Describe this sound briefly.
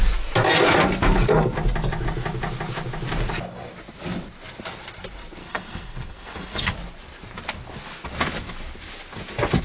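Sheet-metal camp stove being handled in the dugout: a series of clanks and knocks.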